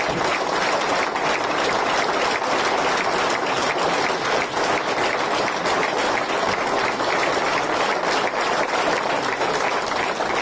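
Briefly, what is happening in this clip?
Sustained applause from a large crowd of standing guests, many hands clapping in a dense, steady wash that keeps up without a break.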